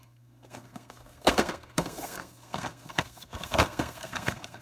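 Toy-car blister packs of plastic on cardboard being handled and set onto a pile, with plastic crinkling and sharp clacks that are loudest about one and a half seconds in and again near four seconds.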